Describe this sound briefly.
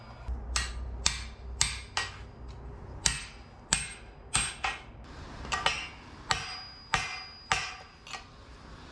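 Hand hammer striking red-hot iron on a steel anvil.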